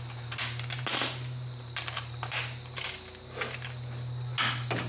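Steel hand tools clinking and knocking as they are handled: about half a dozen sharp, separate metal clinks in five seconds, the loudest near the end.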